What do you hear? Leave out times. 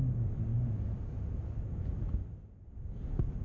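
A domestic cat purring right against the microphone.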